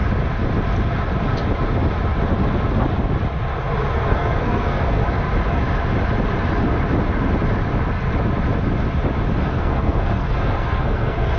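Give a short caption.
Wind buffeting the microphone of a camera riding along on a bicycle at criterium race speed: a loud, steady low rush of noise. Faint, steady whining tones sit above it.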